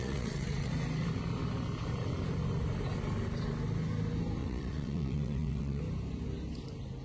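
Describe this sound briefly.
A motor vehicle's engine running nearby as a steady low rumble.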